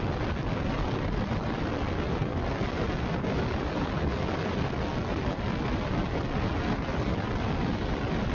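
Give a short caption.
Steady, loud rumble of wind and road noise while riding, with no distinct engine note standing out.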